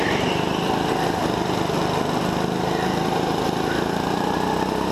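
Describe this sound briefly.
Go-kart engine running hard around a track, its pitch rising and falling as the driver accelerates and lifts for corners.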